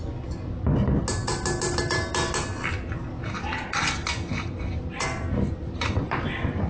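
Metal kitchenware clinking and jangling: stainless steel measuring cups and spoons knocking against each other and the steel mixer bowl, with short ringing tones. A knock about half a second in starts a quick run of clinks, and a second, sparser run follows.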